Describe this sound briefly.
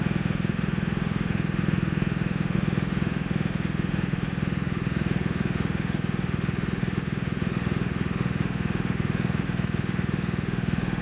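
Wisconsin ABS single-cylinder air-cooled engine running at a very slow, steady idle. The throttle is held down with a screwdriver because the governor will not let it idle that slow.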